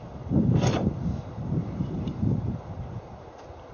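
Wind buffeting the microphone in uneven gusts, with a single sharp knock about a second in.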